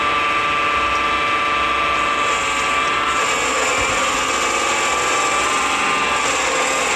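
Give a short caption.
Vevor mini lathe running, its motor and spindle giving a steady whine.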